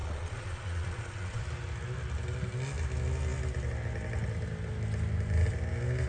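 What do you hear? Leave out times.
Snowmobile engines running.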